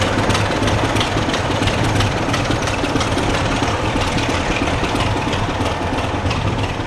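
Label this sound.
diesel locomotive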